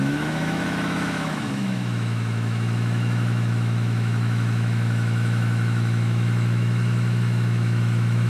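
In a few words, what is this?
car engine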